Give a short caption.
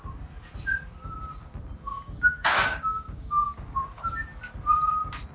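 Someone whistling a tune: a string of short notes hopping up and down in pitch.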